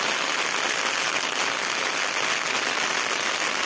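Rain falling steadily: an even hiss that holds at one level without pauses.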